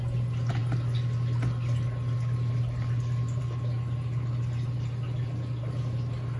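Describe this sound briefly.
Saltwater reef aquarium running: a steady low hum with the sound of moving water underneath, steady throughout.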